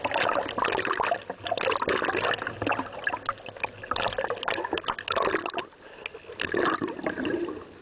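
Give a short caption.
Sea water sloshing and splashing against a camera held at the surface among small waves, in irregular gushes, over a faint steady low hum.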